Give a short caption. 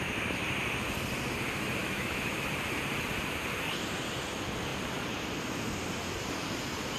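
Steady rush of the Penna River's water flowing past the bridge, an even noise throughout.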